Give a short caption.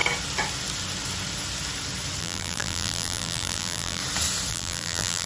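Marinated pork belly cubes sizzling as they fry in a wok, stirred with a slotted spatula that scrapes and clicks against the pan now and then. The sizzle swells louder a few times as the meat is turned.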